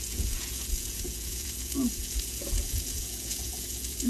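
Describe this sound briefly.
Thin-sliced steak and asparagus sizzling steadily on the griddle plate of a tabletop electric grill.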